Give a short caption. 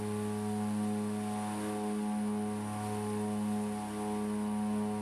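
Twin Otter's two Pratt & Whitney PT6A turboprop engines and propellers heard from the cockpit: a loud, steady propeller drone with a deep hum and its overtones that slowly swell and fade in a regular throb.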